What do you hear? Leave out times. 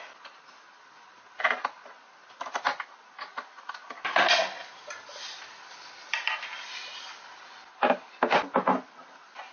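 Plastic packaging crinkling and rustling as the parts of a flat-pack desk riser and a bag of metal screws are unwrapped.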